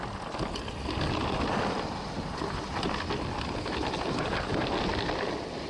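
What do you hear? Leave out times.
Wind buffeting the microphone during a fast e-mountain-bike descent, rising and falling with speed, with scattered sharp knocks and rattles from the bike over bumps.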